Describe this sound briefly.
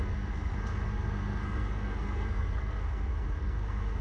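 Triumph Tiger 1200's inline-triple engine running steadily at low road speed, its note shifting only slightly, under a heavy, deep wind rumble on the microphone.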